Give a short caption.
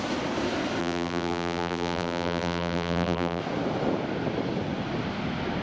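Airbus A330-200 twin-engine jetliner passing low overhead on final approach with its gear down.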